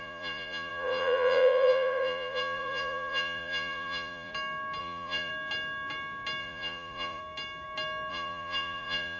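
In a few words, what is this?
crossing bell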